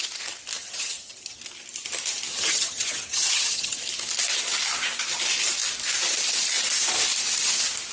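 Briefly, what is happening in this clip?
Tight plastic packaging being crinkled and pulled at by hand.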